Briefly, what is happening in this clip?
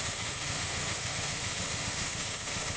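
Four-cylinder diesel engine with a rotary injection pump, idling steadily. The owner describes its sound as rough and loud since the engine was repaired after its timing chain snapped.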